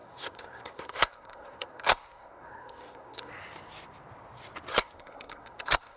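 Sharp plastic clacks and snaps from a Nerf N-Strike Thunderblast rocket blaster as a foam rocket is pulled from the stock holder, loaded and the blaster primed, with four loud snaps among lighter clicks; the last, near the end, is the blaster firing.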